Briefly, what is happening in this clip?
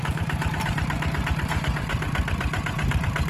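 Single-cylinder diesel engine of a walk-behind two-wheel tractor running steadily with a rapid chug while it drives a rotary tiller through wet soil.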